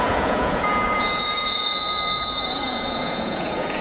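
A sports referee's whistle blown in one long steady blast of nearly three seconds. It starts just after a second lower whistle tone, which stops about halfway through. Crowd chatter runs underneath.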